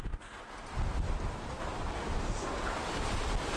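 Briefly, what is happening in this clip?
Wind buffeting the microphone.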